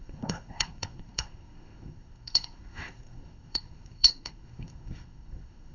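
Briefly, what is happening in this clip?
Metal teaspoon clinking and scraping against a small glass yogurt jar, spreading chestnut cream over the jar's bottom. About a dozen sharp, ringing clinks at irregular intervals, with quiet scraping between.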